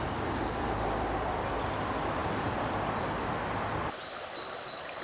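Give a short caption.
A river stream rushing steadily.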